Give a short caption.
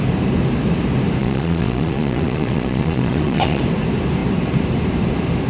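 Airbus A321 turbofan engines heard from inside the cabin.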